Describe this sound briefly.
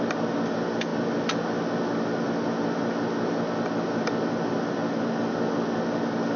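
Steady hum and hiss of background machine noise.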